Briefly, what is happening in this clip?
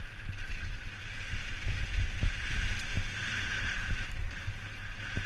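Specialized Stumpjumper mountain bike descending a dirt forest trail, heard from a helmet-mounted camera: a constant low rumble of the tyres over the bumpy ground, with frequent knocks and rattles from the bike.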